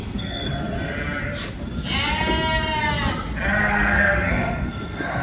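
Sheep bleating, several calls in turn. The loudest comes about one and a half seconds in and rises and falls in pitch over about a second and a half, and another call follows right after it.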